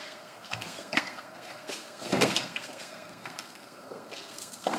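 Refrigerator door and groceries being handled while food is put away: a few scattered knocks and rustles, the loudest about two and a half seconds in.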